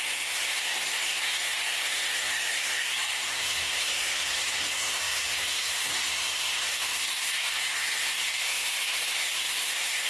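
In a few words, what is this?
hair styler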